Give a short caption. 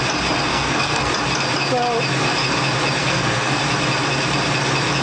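Vertical milling machine running steadily with a fly cutter taking a light skim cut, about ten thousandths, across the top of a welded tool block to clean it up.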